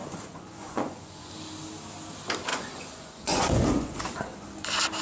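Closet door being moved, with scattered light clicks and rubbing and one loud knock about three and a half seconds in.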